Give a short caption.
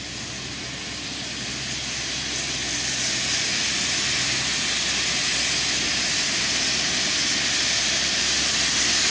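Narrow-gauge steam locomotive Urskog venting steam with a loud, steady hiss.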